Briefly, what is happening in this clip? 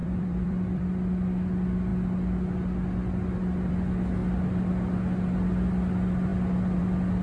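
1.2 MW Siemens asynchronous (induction) motor running: a steady hum on one constant low tone over a broad rushing noise, slowly growing louder.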